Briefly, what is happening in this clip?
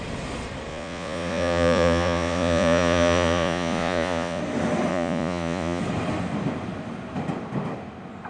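Tobu 30000 series electric train running past close by on ballasted track: wheel and bogie rumble with the whine of its IGBT-VVVF inverter and 190 kW induction traction motors as it accelerates.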